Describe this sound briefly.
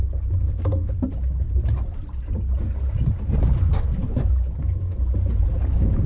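Wind buffeting the microphone on a boat at sea: a steady, gusting low rumble, with scattered clicks and knocks from handling on deck.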